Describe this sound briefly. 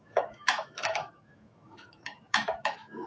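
Screwdriver working screws loose on a sewing machine's metal body beside the shuttle: a run of irregular metallic clicks and ticks.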